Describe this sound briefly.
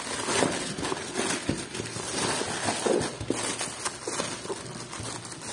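Thin plastic courier mailer bag crinkling and crackling without pause as hands tear it open and pull a cardboard box out of it.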